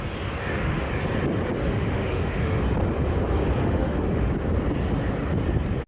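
Twin-engine jet airliner's engines running at high power as it rolls away down the runway: a steady, loud, noisy rumble, heaviest in the low end. It drops out abruptly for an instant near the end.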